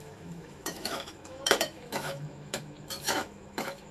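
Metal ladle stirring thick rose apple jam in an aluminium pressure cooker pan, scraping and knocking against the pan's sides and bottom. A string of scrapes and clinks begins about a second in.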